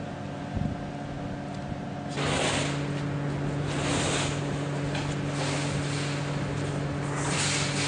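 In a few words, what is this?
engine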